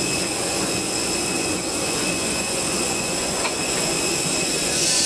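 Jet airliner engine noise: a steady, loud rush with several high, steady whining tones over it.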